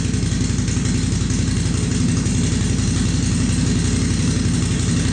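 A 2019 Can-Am Outlander 570 XMR's Rotax 570 V-twin idling steadily through its stock exhaust muffler.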